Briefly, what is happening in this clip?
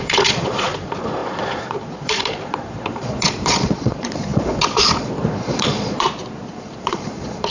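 Hand ratchet clicking in quick runs, with small metallic clinks, as the bolts holding the ignition coil packs on a Yamaha F225 outboard powerhead are driven down.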